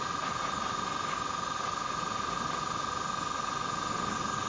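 Airbrush spraying paint, a steady hiss of air and atomised paint that cuts off just before the end. A steady high whine runs underneath throughout.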